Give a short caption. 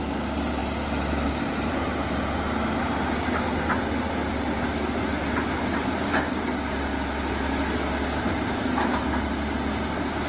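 Caterpillar E200B excavator's diesel engine running steadily.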